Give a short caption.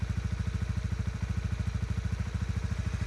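Honda Winner X's single-cylinder DOHC engine idling steadily.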